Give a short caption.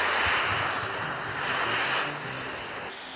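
Oxy-propylene cutting torch cutting through steel pipe: the steady hissing roar of the flame and cutting-oxygen jet.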